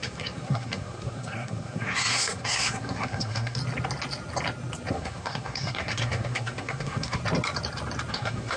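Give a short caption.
Close-up eating sounds: chewing, with frequent small clicks of chopsticks and a wooden spoon against a stainless steel bowl and the spoon scraping as it stirs bibimbap.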